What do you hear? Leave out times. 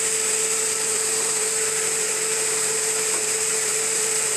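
Tow-behind wood chipper running steadily at full speed with a constant high whine, fed branches by an excavator grapple.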